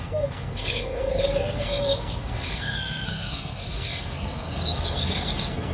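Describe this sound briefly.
Black crow calling, with no words.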